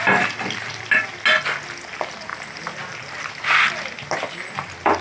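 Food sizzling as it fries in metal woks, with about five short, sharp clicks and scrapes scattered through.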